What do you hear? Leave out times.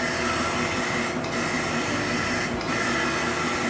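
Aerosol spray can of lacquer hissing in short back-and-forth passes.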